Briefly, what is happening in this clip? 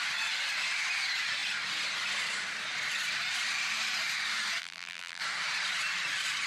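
A large flock of small birds calling all at once, a dense, steady chatter of many overlapping short calls with no break.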